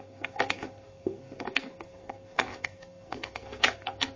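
Plastic battery-compartment cover of a toy ATM coin bank being fitted and pressed shut: a series of light, irregular clicks and taps of plastic on plastic.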